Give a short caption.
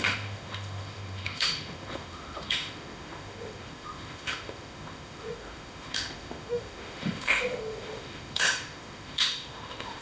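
Messy open-mouthed chewing of fufu with peanut soup.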